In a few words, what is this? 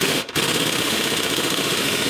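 impact wrench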